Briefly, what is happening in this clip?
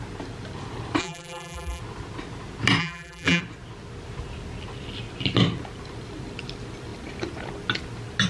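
A metal spoon clinking against a glass bowl in a few sharp, separate clinks, with quiet chewing between them.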